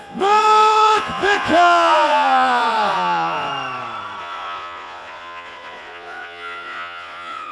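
A ring announcer on a PA microphone calls out a fighter's surname in one long, drawn-out cry. The cry falls slowly in pitch and dies away in the hall's echo. Crowd cheering and applause follow.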